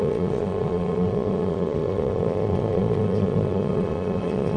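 A steady drone of several sustained tones sounding together, one pitch standing out, unchanging throughout: the tone signals played at the uraninite samples.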